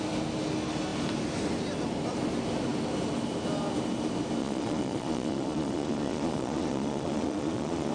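Steady cabin noise of a Boeing 737-500 in flight, heard at a window seat beside the wing engine: the CFM56-3 turbofan's steady drone with a low hum over the rush of air.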